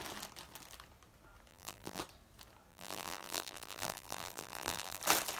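Plastic mailer bag crinkling as it is cut open with scissors and handled, in irregular rustling bursts, the loudest near the end.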